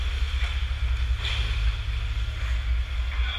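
Ice rink game sound: a steady low rumble with a faint hiss of skates on the ice and a few brief scrapes.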